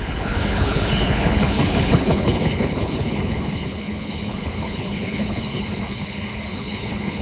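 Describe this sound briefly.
A freight train passing.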